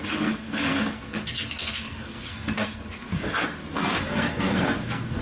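Handling noise from a handheld camera carried by someone walking through rooms: scattered soft rustles, scuffs and light knocks, over a faint steady low hum.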